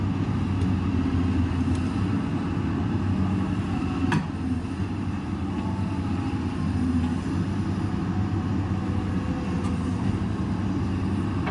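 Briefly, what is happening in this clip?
Komatsu PC200 hydraulic excavator's six-cylinder diesel engine running steadily as the machine moves on its steel tracks.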